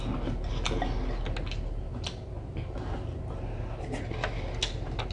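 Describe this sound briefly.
Eating sounds of seafood gumbo: a spoon clinking against the bowl and wet chewing.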